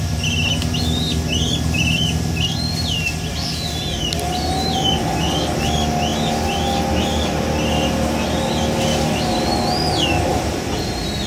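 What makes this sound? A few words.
bird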